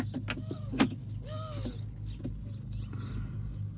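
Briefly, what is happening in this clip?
Wrench clicking and knocking against the metal coaxial fittings of a cable line extender as a very tight fitting is worked loose, many sharp clicks scattered throughout. Under it runs a steady low hum of an idling vehicle engine.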